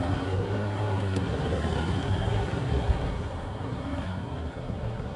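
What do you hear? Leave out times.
Motorcycle engine running as the bike rides away, with a steady low engine note under light wind noise.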